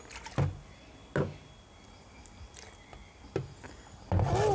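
Three or four light knocks of plastic cups and jugs being handled and set down on a tabletop. A voice starts loudly near the end.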